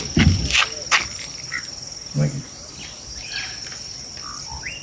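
Steady high-pitched trilling of insects, with a few sharp clicks about a second in.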